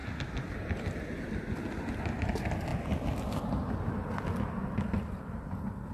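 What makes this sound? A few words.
footsteps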